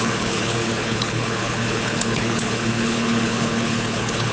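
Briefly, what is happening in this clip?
Small Fiskars detail scissors snipping through felt along a cardboard edge: scattered short, soft clicks of the blades closing. A steady low hum runs underneath.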